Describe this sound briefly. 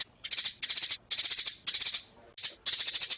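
Sparrows chirping loudly in a dense, rapid, unbroken stream of high chirps with short breaks: a sparrow lure call of the kind played to draw sparrows into a trap.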